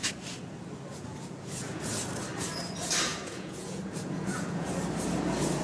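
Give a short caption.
Paintbrush bristles and a rag rubbing over a wooden cabinet door as brown wood stain is applied, in short scratchy strokes.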